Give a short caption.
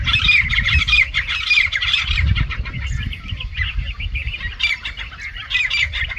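A flock of grey francolins calling over one another in harsh squawking chatter that swells and eases in bouts, as rival groups squabble. Low wind rumble on the microphone comes and goes.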